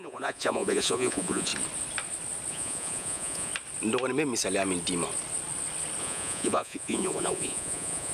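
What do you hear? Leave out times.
Insects, likely crickets, chirring in a steady high-pitched band the whole time, under a man's voice talking in stretches.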